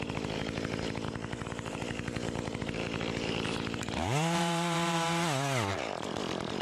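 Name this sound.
chainsaw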